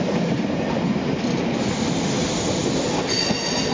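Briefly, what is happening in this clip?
Caledonian Sleeper coaches running past at close range, a steady wheel-on-rail rumble as the train gathers speed, with a few brief wheel squeals.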